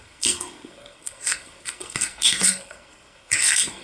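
A person slurping and chewing spicy instant noodles: a handful of short, wet eating sounds, the loudest about two and a half seconds in.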